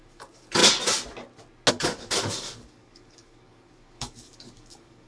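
A cardboard trading-card box being handled and opened on a table: a few loud scraping rubs and knocks in the first three seconds, then a short sharp knock about four seconds in.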